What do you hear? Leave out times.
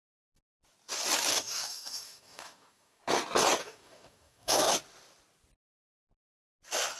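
Bubble wrap rustling and crinkling as hands pull it open and push it aside, in five short bursts with silence between them.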